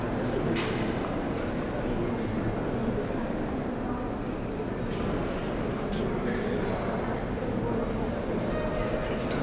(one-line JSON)
{"title": "Kunsthistorisches Museum, Wien - foyer", "date": "2015-01-10 12:49:00", "description": "strong wind outside, audible inside, murmur of people, walking", "latitude": "48.20", "longitude": "16.36", "altitude": "193", "timezone": "Europe/Vienna"}